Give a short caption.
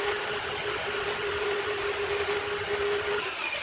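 Table saw running with a steady whine while its blade cuts through wooden board several times; each cut adds a loud hissing rasp and the whine falters as the blade goes through.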